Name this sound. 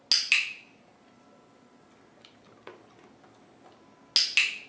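clicker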